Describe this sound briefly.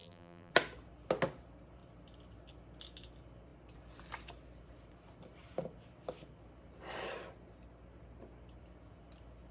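A thick paperback book handled on a desk: a few knocks as it is picked up and set down.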